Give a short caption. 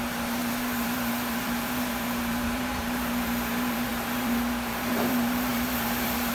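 A steady low hum.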